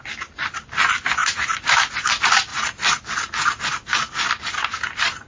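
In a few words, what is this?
scissors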